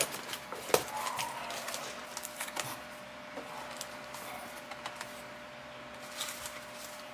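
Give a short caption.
Hands rummaging through shredded paper packing filler in a cardboard box and handling a paper-wrapped bowl: irregular rustling and crinkling with scattered sharper crackles.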